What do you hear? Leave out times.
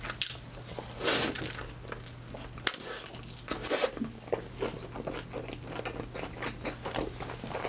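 Close-up eating sounds of crispy fried coconut shrimp and onion rings dipped in cheese sauce: bites and chewing with irregular crunching throughout.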